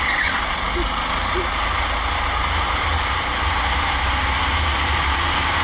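Racing kart running at speed, heard from a camera mounted on the kart: a steady engine rumble mixed with rushing wind noise, growing slightly louder along the straight.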